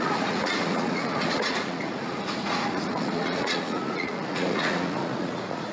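Rubber-tyred Paris Metro Line 11 train running past along the platform: a steady rumble and hiss of the cars going by, with a sharp clack every second or so.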